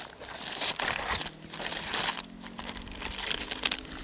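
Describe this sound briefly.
Hands rummaging in a backpack and handling a clear zip-lock plastic bag: irregular rustling and crinkling of plastic.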